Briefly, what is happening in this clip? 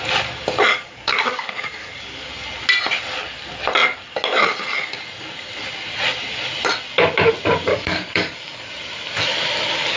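Metal spoon stirring soya chunks and vegetables in a hot aluminium pressure cooker, with sizzling.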